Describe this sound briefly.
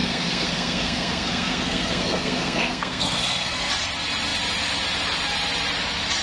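Sawmill band saw running and ripping planks from wadang timber, a steady loud saw noise with a faint whine.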